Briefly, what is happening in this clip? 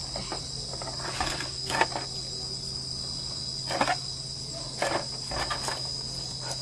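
Steady high insect chirring, like crickets, with scattered sharp clicks and knocks as a knife blade pries an LED board out of a plastic solar floodlight housing.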